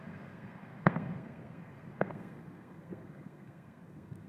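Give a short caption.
Aerial fireworks shells bursting.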